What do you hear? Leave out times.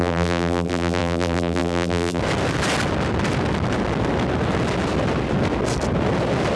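Steady roar of wind buffeting a motorcycle-mounted action camera's microphone at highway speed, with road noise beneath and brief gusty rustles now and then.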